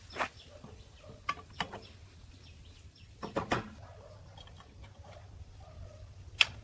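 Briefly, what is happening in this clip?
Irregular metal clicks and knocks from handling electric-motor parts as the motor is reassembled.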